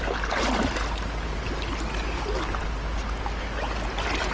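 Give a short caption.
River water flowing and lapping close by.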